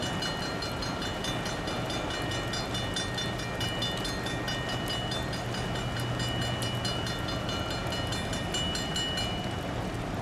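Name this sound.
train horn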